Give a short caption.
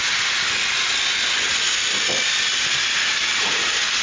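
Several battery-powered TrackMaster toy trains running at once: a steady whir from their small motors and gears, with a few sharp clicks.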